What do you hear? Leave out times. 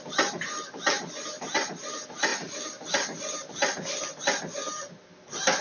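Epson WorkForce 30 inkjet printer, converted to print flatbed, printing: its print-head carriage runs back and forth with a fast, even clatter.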